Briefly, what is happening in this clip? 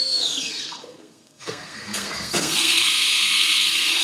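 CNC milling machine spindle whining steadily as an 8 mm cutter mills flats in aluminium.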